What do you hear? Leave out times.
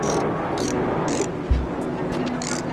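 Ratcheting torque wrench clicking in quick runs as it tightens the aftermarket connecting-rod cap bolts of a Nissan KA24DE engine to final torque, with a few dull knocks between strokes.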